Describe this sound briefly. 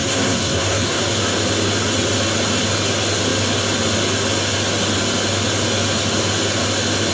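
Hoover Dynamic Next DXA610IW3 washing machine taking in water for the last rinse of its Wool & Silk cycle: a steady hiss of incoming water with a low steady hum.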